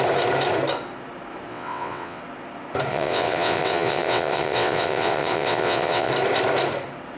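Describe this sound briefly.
Singer 4423 Heavy Duty electric sewing machine stitching a hair weft onto a mesh wig cap.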